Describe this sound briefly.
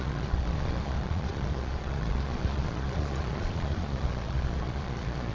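Steady rush of river water flowing past the bank, with a fluctuating low rumble of wind on the microphone.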